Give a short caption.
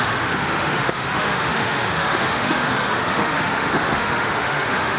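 Intermodal freight train's container cars rolling across a railway bridge: a steady rush of wheels on rail, with road traffic passing below.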